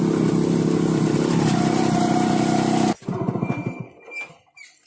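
Motorcycle engine running steadily, then stopping abruptly about two and a half seconds in; a few faint clicks and a brief high squeak follow.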